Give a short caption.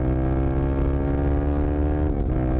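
Yamaha R15 V3's 155 cc single-cylinder engine running through a LeoVince GP Corsa carbon short exhaust while riding: the exhaust note climbs steadily under throttle and drops sharply at gear changes, several times over.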